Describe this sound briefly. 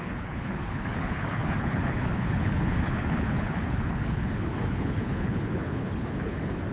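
A loud, steady rushing rumble with no clear pitch.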